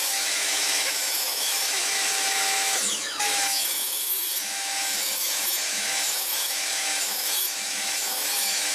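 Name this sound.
table saw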